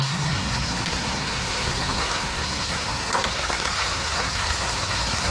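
Speckled trout pieces deep-frying in hot oil in a wok: a steady bubbling sizzle, with a few sharp clicks of metal tongs against the pan, about a second in and again past three seconds.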